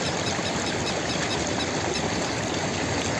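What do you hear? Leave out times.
Steady rushing noise like running water, with a few faint high chirping trills now and then.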